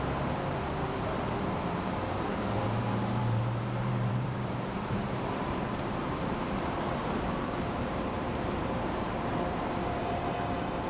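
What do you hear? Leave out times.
City street traffic: a steady wash of engines and tyres.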